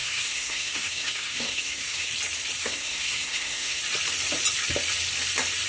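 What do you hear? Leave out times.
Chicken pieces sizzling as they fry in hot oil in a metal wok, with a metal utensil clicking and scraping against the pan as the pieces are turned and lifted out.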